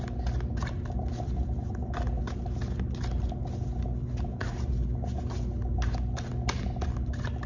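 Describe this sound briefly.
A deck of tarot cards shuffled by hand, overhand, giving a long run of soft, irregular card flicks and taps.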